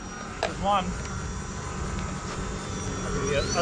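Electric motors and propellers of small RC foam airplanes whining faintly overhead in a thin, steady whine, one rising in pitch near the end.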